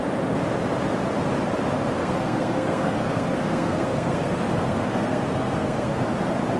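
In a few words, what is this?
river rapids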